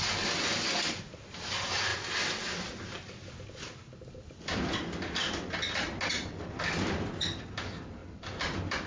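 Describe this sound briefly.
Curtains drawn back along their rail, with rustling and bursts of sliding. Next come a run of small clicks and rattles at the window.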